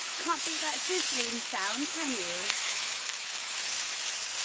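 Sausages and bacon frying on the hot pan of a Cadac Carri Chef 2 gas barbecue: a steady, crackling sizzle of fat.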